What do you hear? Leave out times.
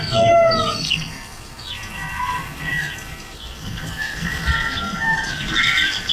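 Birds calling in the background: many quick high chirps, mixed with longer gliding calls that come and go, over a steady low rumble.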